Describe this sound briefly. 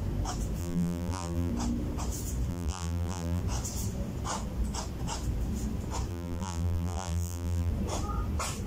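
Pen drawing short strokes on paper.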